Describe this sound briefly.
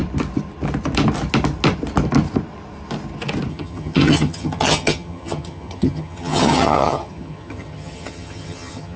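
Plastic pet carrier being handled: a run of irregular clicks and knocks as its latch and door are worked.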